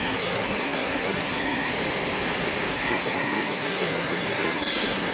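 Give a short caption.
Vertical lathe turning a large steel ring: the steady noise of the rotating table and the tool cutting steel, with a few brief metallic clinks.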